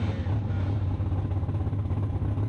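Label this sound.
race car engine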